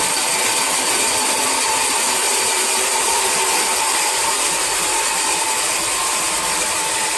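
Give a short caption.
Horizontal band sawmill blade cutting lengthwise through a large red hardwood log.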